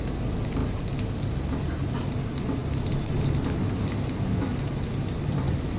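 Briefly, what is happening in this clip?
Sliced onions frying in hot mustard oil in a non-stick frying pan: a steady sizzle with small scattered crackles.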